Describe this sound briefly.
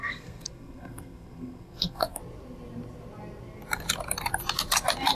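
Typing on a computer keyboard.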